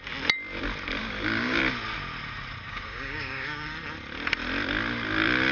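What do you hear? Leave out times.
A KTM 450 XC-F's single-cylinder four-stroke engine being ridden, its revs rising and falling, heard from a helmet-mounted camera.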